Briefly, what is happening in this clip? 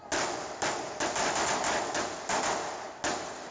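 Gunfire: irregular single shots.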